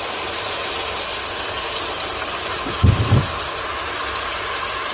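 Pork cubes sizzling steadily as they fry in rendered pork fat in a stainless steel pot. A short low thump comes about three seconds in.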